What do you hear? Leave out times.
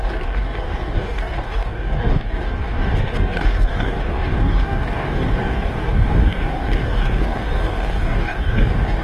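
Wind buffeting the microphone of a handlebar-mounted camera on a moving bicycle: a steady, loud rumble mixed with rolling road noise.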